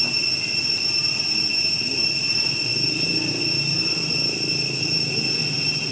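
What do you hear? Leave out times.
Insects droning in the trees: one steady, high-pitched whine that holds its pitch without a break.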